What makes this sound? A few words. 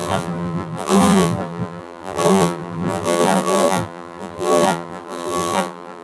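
sewing machine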